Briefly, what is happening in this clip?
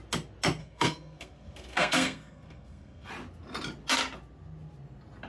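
Scattered sharp metallic clanks and knocks of hand tools and front-axle hardware as a scooter's front wheel is worked loose.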